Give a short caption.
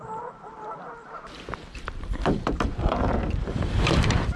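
A series of short honking bird calls.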